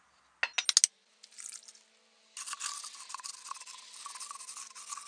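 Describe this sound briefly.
Wet scrubbing and sloshing inside a hollow cow horn as it is cleaned out by hand.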